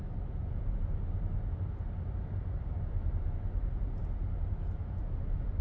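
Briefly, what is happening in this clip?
Steady low road and engine rumble of a car driving along, heard from inside the cabin.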